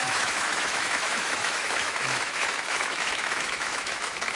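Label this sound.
applause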